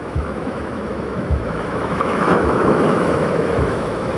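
Sea surf breaking and washing up the beach, swelling to its loudest in the middle and easing off again, with low bumps of wind on the microphone.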